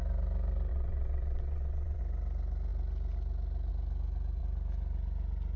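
Alfa Romeo Giulia Quadrifoglio's 2.9-litre twin-turbo V6 idling at the quad exhaust tips: a loud, low, steady exhaust note with an even pulse.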